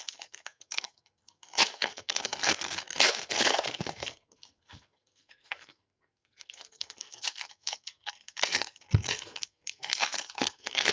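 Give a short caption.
Foil trading-card packs being torn open and their wrappers crinkled, in about six bursts of crackling with short pauses between.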